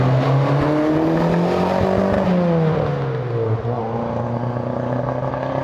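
Audi sedan's engine accelerating past, its pitch climbing for a couple of seconds, then falling about two and a half seconds in as the car passes and pulls away, running on more quietly and steadily.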